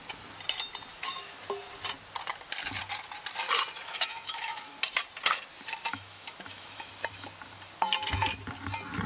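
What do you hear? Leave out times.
Stainless steel camp cookware clinking and scraping as a pot and utensils are handled and set on a small canister camp stove, with many sharp clinks through the first two-thirds.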